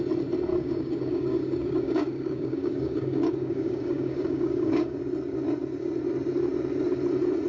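MotoGP race bikes' engines running together at a steady, high idle, a loud even drone with no revving. A couple of sharp cracks cut through it, at about two and four and a half seconds in.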